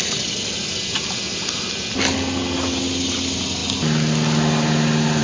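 An engine running steadily, coming in about one and a half seconds in and shifting up to a higher, louder pitch about three and a half seconds in, with a few faint clicks before it.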